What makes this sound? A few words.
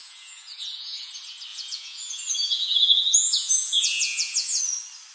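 bird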